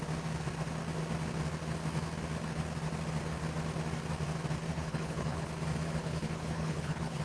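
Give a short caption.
A steady low hum runs on unchanged.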